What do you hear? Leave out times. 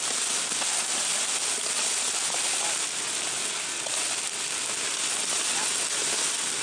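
Fuel-pan fires burning under two plastic totes: a steady hiss with scattered crackling.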